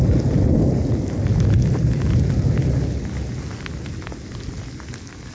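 Thunder rumbling low and long, then dying away over the last few seconds.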